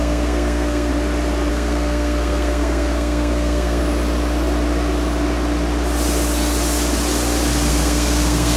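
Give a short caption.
ANCA CNC tool grinder running, a steady hum with a hiss of coolant spray, as its grinding wheel cuts the corner-radius gash on an end mill.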